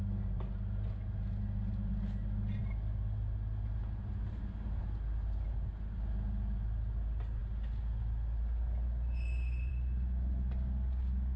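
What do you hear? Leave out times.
Alishan Forest Railway train's diesel engine running steadily, heard from the driver's cab, with faint clicks from the track.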